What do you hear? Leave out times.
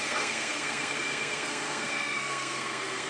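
Large tracked hydraulic excavator working.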